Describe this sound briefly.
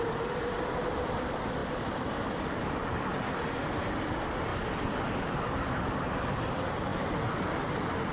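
Electric go-kart driven hard around a track: the motor's whine rises and falls with speed through the corners over a steady rush of tyre and rolling noise, with a few brief high squeals.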